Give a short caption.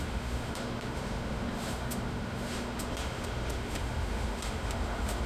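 Wire whisk stirring thick pancake batter in a large stainless steel bowl, with irregular metallic clicks as it knocks the bowl.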